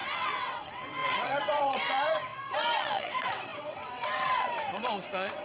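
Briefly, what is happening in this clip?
Young cheerleaders shouting a cheer, high voices rising and falling in a repeating pattern, over crowd noise.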